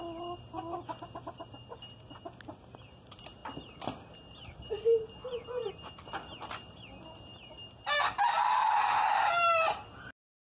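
Chickens clucking in short pitched calls, then a rooster crows loudly for about two seconds near the end and cuts off abruptly.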